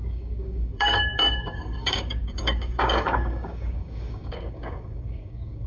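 Stoneware bowls clinking against each other as a bowl is set back onto a stack: about half a dozen sharp, ringing clinks over two and a half seconds, starting about half a second in, then faint handling.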